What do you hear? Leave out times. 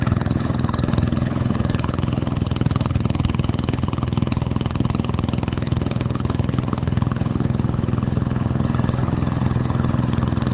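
Vikyno RV125-2 single-cylinder diesel engine of a two-wheel hand tractor running steadily under load, pulling its cage wheels through a flooded paddy field.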